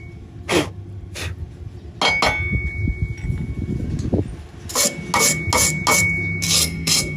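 Metal tapping on a welded galvanized steel square tube, which rings with a thin high note after some strikes. A few separate knocks come first, then a run of about a dozen quicker taps, roughly four a second, in the second half.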